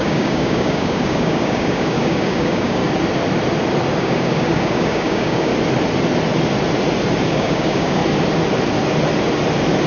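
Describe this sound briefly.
Loud, steady drone of large 450 HP electric water-supply pumps running, a constant hum under an even rushing noise.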